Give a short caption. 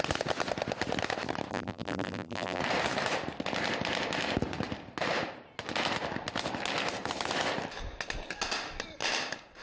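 Rapid gunfire from several assault rifles: automatic bursts and quick single shots that run almost without a break, with a few short pauses.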